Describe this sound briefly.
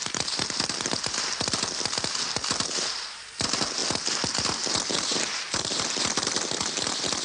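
British Army 7.62 mm general-purpose machine guns (L7 GPMG), belt-fed on bipods, firing automatic bursts.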